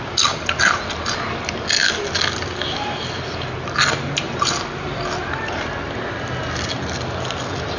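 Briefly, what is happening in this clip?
Close-up crunching as a person bites and chews crispy fried food, a handful of sharp, irregularly spaced crunches.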